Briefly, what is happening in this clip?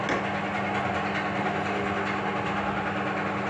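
Masala sauce and water boiling in a wok, a steady bubbling hiss over a faint hum, with scattered sharp clicks and taps.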